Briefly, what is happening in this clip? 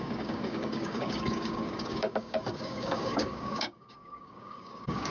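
Clicks and knocks of hands working the electric outboard's mounting gear in the motor well, over a steady background hum.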